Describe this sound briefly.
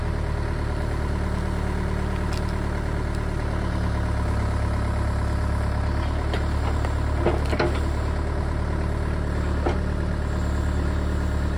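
Cat 307 excavator's diesel engine running steadily under hydraulic load while the arm lifts a large tree stump out of the ground and lowers it again.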